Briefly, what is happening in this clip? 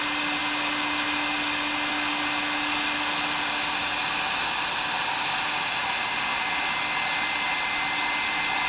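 CNC milling machine cutting aluminium with a small end mill: the spindle runs steadily under an even hiss of spray-mist coolant, with a high whine held throughout and a low hum that drops out and returns a few times as the cut goes on.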